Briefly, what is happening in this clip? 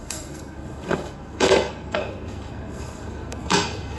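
Hard plastic knocks and clatters as a toddler handles plastic toys, a basket and a potty seat: about five sharp knocks.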